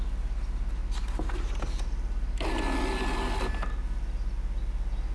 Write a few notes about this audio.
A DIY Bookscanner in operation at the Calafou Hacklab. The scanner was designed by Voja Antonic for the Hack The Biblio project. Soundman OKM II Classic Studio -> Olympus LS-11